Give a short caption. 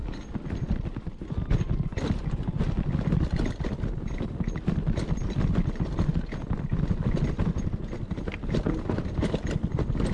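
Mountain bike clattering over a rocky trail: a dense stream of rapid knocks and rattles from the wheels and frame over a steady low rumble.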